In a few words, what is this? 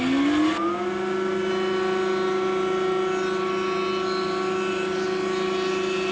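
router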